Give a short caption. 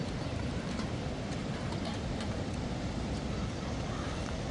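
Steady low outdoor wind rumble, with a few light clinks of metal pots and dishes being handled.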